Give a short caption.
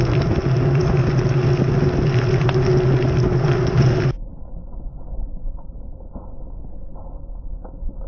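Steady rumble and wind noise of a knobbly-tyred bike rolling along a rough trail, picked up by a camera mounted on the bike.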